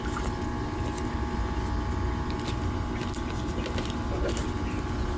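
Origami paper being handled and folded by hand: soft rustles and small creasing clicks against the table, with one sharper tap about three and a half seconds in, over a steady low room hum.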